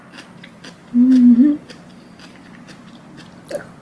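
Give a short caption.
Close-up crunching and chewing of crisp daikon radish cubes, a run of short crisp crunches through the whole stretch.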